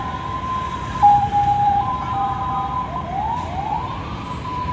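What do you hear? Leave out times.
Indonesian CC 206 diesel-electric locomotive hauling a passenger train as it approaches and passes.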